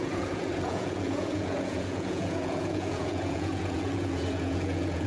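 Steady low electric hum of aquarium equipment, the pumps and filters running on the fish tanks.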